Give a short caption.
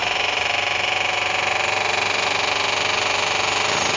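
Construction machinery on a building site running steadily.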